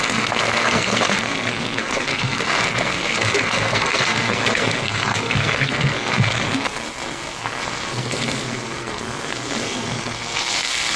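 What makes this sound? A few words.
pouring water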